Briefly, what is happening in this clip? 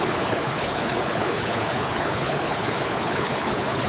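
River water flowing steadily, an even rushing noise with no breaks.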